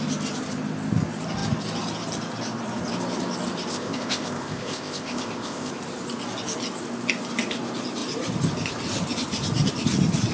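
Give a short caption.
Pug puppies play-fighting: faint scuffling and scratching of paws and claws on a concrete floor.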